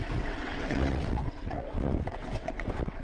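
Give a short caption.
Wind rushing over the microphone of a camera on a mountain bike ridden at race pace, with frequent knocks and rattles from the bike over rough ground.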